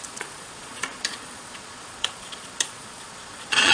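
Small plastic spring clamps being handled and fitted onto a wooden piece: a few faint, scattered clicks, then a louder, brief clatter near the end as a clamp is set in place.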